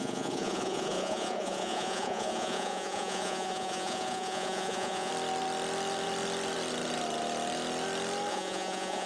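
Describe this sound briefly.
Echo leaf blower's small two-stroke engine running, its throttle opened and closed several times so the pitch rises and falls. It seems a little lacking in power, which the owner puts down to gunk left in the cylinder after the fuel gelled and the carburetor was cleaned.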